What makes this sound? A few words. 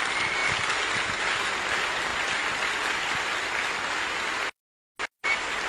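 applause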